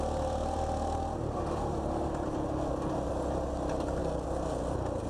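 Baja mini bike's small engine running steadily as it is ridden along, its pitch dropping slightly about one and a half seconds in.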